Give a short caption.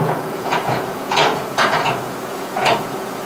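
Metal server rack cabinet door being worked onto its hinges: a dozen or so irregular light clicks and knocks.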